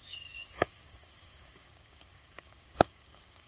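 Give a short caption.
Macaques eating mango.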